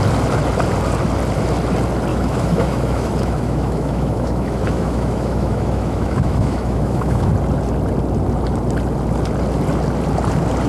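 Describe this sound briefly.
Steady wash of sea water and wind along the shore, with a low, steady engine drone from boats on the water underneath.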